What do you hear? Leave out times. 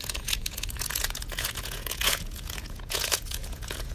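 Plastic wrapper of a football trading-card pack being torn open and crinkled by hand.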